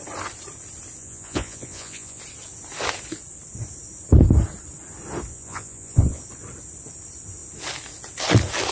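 Dead wooden logs being set down on one another, a heavy thud about halfway through and a few more knocks near the end, with footsteps on dry leaf litter. Insects drone steadily in the background.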